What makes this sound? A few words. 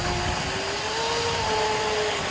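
RC boat motor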